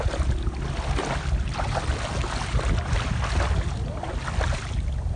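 Legs splashing through knee-deep muddy pond water as a person wades quickly, an irregular run of sloshes and splashes.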